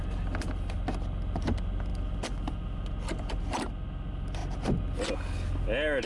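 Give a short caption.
Metal clicking and scraping as a screwdriver is worked down into the gate of a Mercedes E320's automatic gear selector to free the stuck shift lever, over the steady low hum of the idling engine.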